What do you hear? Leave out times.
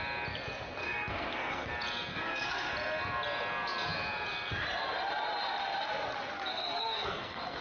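Basketball game sound on a hardwood gym court: a ball being dribbled, sneakers squeaking, and players and spectators calling out.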